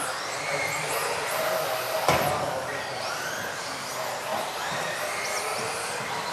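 Several electric RC off-road racing cars running at once, their motors whining in high pitches that rise and fall as they accelerate and brake, with one sharp knock about two seconds in.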